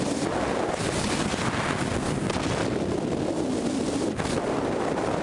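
Steady wind rush over the microphone of a camera mounted on the roof of a car driving at highway speed, with road noise beneath.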